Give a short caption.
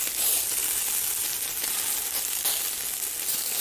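Food frying: a steady, high sizzle full of quick crackles and pops, swelling louder now and then.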